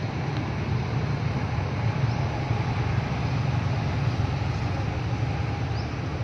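Steady low outdoor rumble and hiss, with a few faint short high chirps scattered through it.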